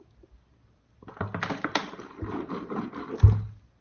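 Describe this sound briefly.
A mouth being rinsed with water: a drink from a plastic water bottle.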